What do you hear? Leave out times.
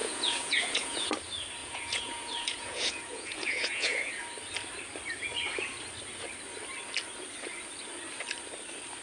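Close-up eating sounds of chicken curry and rice eaten by hand and chicken meat bitten off the bone: chewing and sharp mouth clicks and smacks at irregular moments. Birds chirp in the background throughout.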